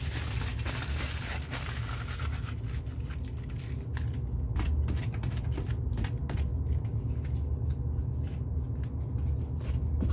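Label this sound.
canvas tapping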